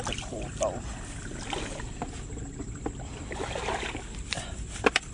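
Muddy water running and sloshing through a narrow cut in a mud bank under a bamboo fish trap, with hands splashing in the water as the trap is set. Two sharp knocks come close together near the end.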